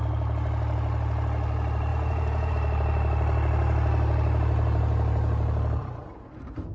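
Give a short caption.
12-valve Cummins diesel running through a hood stack, revving as the truck pulls away.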